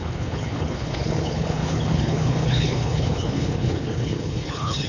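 Steady low hum of an engine running, with a few short, high chirping calls near the end.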